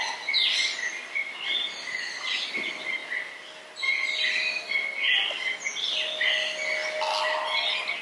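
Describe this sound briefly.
A chorus of many birds chirping and calling over one another, busy and high-pitched throughout, with a few lower calls mixed in.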